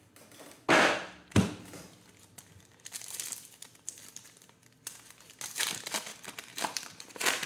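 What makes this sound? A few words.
card pack wrapper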